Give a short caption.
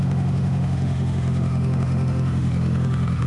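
1948 Commer truck engine, running again after more than 30 years standing unused, idling steadily at an even speed.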